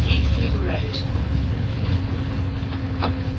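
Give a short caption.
Double-decker bus running, heard from inside on the upper deck: a heavy low rumble with a drivetrain whine that rises in pitch as the bus pulls away and falls as it slows, several times over, and scattered short rattles.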